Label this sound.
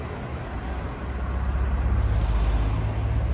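fire engine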